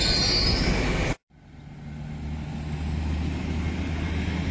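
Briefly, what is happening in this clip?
GWR Hitachi Intercity Express bi-mode train passing through a station on its underfloor diesel engines.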